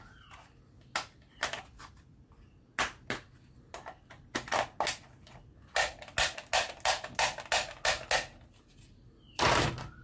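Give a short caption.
Plastic toy guns clacking and knocking against each other as they are picked up and moved through a pile.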